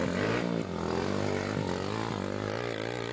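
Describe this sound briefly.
Small trail motorcycle engine revving hard on a steep dirt climb, its pitch rising and falling as the throttle works against the slope.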